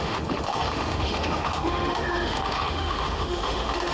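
Supermarket background: a steady low hum with scattered light clicks and clatter throughout.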